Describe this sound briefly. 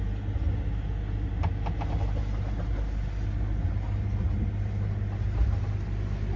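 Sailboat's engine running steadily while motoring through a calm night, a low even drone.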